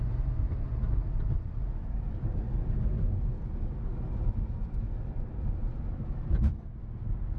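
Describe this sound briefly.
Electric-converted 1978 Porsche Carrera heard from inside the cabin while driving: a steady low rumble of tyre and wind noise.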